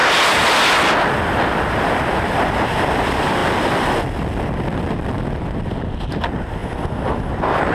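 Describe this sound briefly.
Freefall wind rushing over a skydiver's camera microphone: a loud, steady roar with a few brief surges of hiss.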